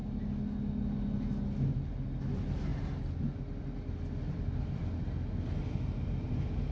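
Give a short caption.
Steady road and engine noise heard from inside a moving vehicle: a loud low rumble with a hum that swells and fades, and a few short knocks from bumps in the road.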